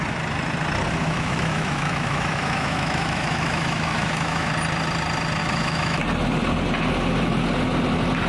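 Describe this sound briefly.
JCB backhoe loader's diesel engine running steadily as the machine drives.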